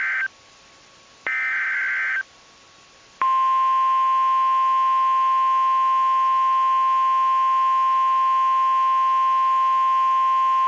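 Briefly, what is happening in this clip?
Emergency Alert System header on NOAA Weather Radio.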